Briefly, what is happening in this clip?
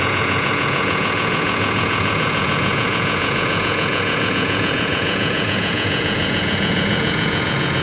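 Radio-controlled model Komatsu HD405 dump truck running with a steady, engine-like drone.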